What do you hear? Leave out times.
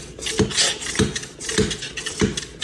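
Hand-pumped plastic batter mixer-dispenser.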